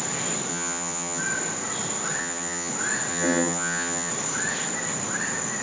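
Insects droning steadily at a high, even pitch. From about a second in, a faint short call repeats about every two-thirds of a second.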